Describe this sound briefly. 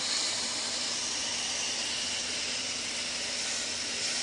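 Chicken breast sizzling in a ridged grill pan: a steady hiss.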